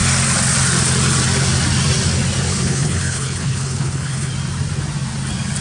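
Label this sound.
vehicle engine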